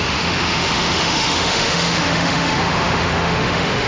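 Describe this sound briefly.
A procession of farm tractors driving past close by, one after another. Their diesel engines run loud over steady tyre noise on tarmac, and the engine notes rise and fall as each one passes.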